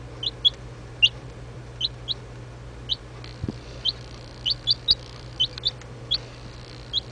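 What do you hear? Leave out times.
Domestic chicken chick, a few weeks old, peeping.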